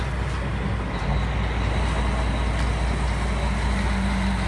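Boat engine running steadily underway, its low hum under a steady rush of wind and water. A short knock sounds right at the start.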